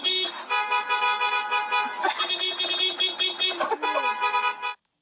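Car horn sounding in many rapid, repeated toots, a stacked pitched blare pulsing on and off fast. It cuts off abruptly about four and a half seconds in and starts again half a second later.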